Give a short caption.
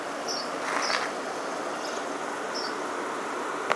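Outdoor street ambience.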